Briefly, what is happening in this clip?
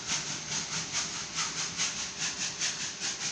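Passenger train hauled by an Ol49 steam locomotive pulling away down the line, its rumble and hiss fading gradually as it goes, over a steady hum.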